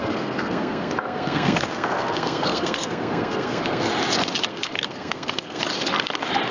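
Rustling and clattering handling noise with many small clicks, thickest in the second half, over a low murmur of voices.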